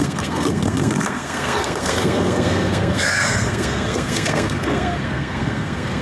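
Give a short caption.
Handling knocks and clicks from a skateboard being turned over and one of its wheels checked for a flat spot close to the microphone.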